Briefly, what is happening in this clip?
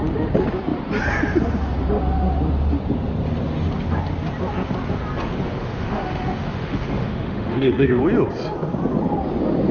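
Continuous road and wind noise from a camera moving along a rough city street, with scattered knocks and rattles from bumps in the pavement.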